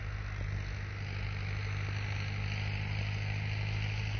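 Tractor engine running steadily with a low, even drone, and a hissing noise that grows a little louder about two seconds in.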